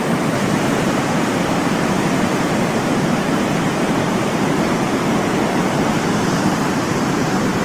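Waterfall plunging into a rocky gorge: a steady, even rush of falling water.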